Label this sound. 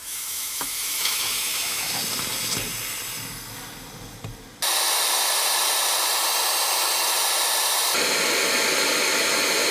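blowtorch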